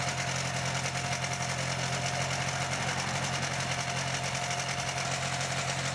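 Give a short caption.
Gyroplane's pusher engine running steadily, loud and close.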